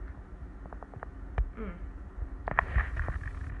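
A woman drinking a thick green smoothie from a glass: a few small clicks and sipping sounds, then a short appreciative "mm" about halfway through. A low rumble from handling of the handheld camera runs underneath.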